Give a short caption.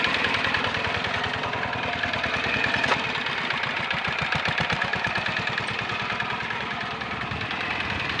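Single-cylinder Dongfeng diesel engine of a Quick Impala hand tractor running steadily under load as the tractor ploughs through a flooded rice paddy, with an even, rapid firing beat.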